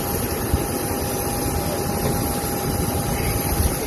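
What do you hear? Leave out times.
Wind buffeting a phone microphone on an airport apron, making a constant fluctuating rumble, with indistinct voices of people talking.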